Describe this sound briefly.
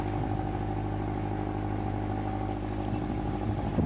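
Fishing boat's engine running steadily at a constant pitch, with a few scattered knocks.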